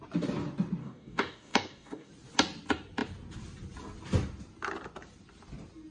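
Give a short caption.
Kitchen knife dicing bell pepper on a plastic cutting board.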